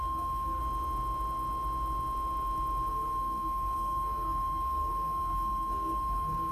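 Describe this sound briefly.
Kudo3D Titan 1 resin printer's stepper motor moving the build plate through the resin vat.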